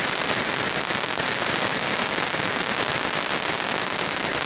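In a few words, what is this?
firework fountain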